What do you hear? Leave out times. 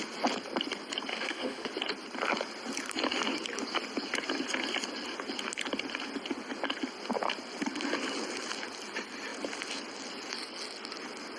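Close-miked mouth sounds of someone eating soft crepe cake: wet chewing with many small clicks.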